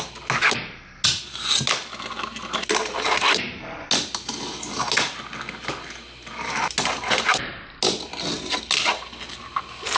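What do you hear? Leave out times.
Fingerboard tricks on a wooden desk: the small deck and its wheels clack and knock irregularly as it pops, lands, rolls and scrapes over a metal rail and a ledge.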